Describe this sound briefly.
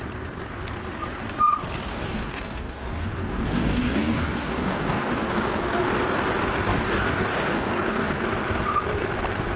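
Bicycle tyres humming on asphalt while riding, a steady hum over road and traffic noise.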